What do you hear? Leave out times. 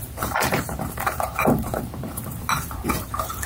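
Chickens pecking at a bowl of chopped greens and mash: faint, irregular taps and crunches as their beaks strike the bowl and tear the food.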